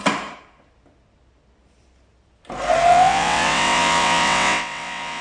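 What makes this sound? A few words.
food processor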